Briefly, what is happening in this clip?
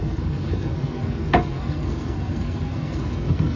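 Kitchen knife knocking on a cutting board as bell peppers are cut.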